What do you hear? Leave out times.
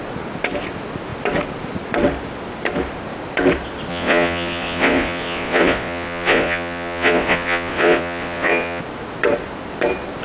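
Replica medieval axe chopping into a timber beam, hewing a tenon by hand.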